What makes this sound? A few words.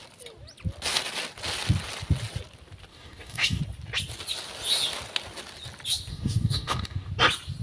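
monkey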